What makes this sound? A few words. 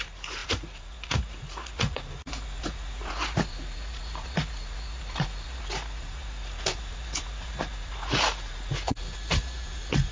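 digging stick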